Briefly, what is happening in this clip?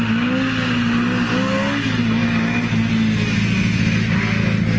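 Race-prepared Simca coupé's engine revving hard as the car launches from the slalom start and pulls away.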